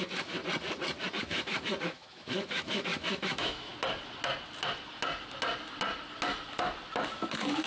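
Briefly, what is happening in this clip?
Hand saw cutting through a thick green bamboo culm in rapid back-and-forth strokes, with a few short pauses.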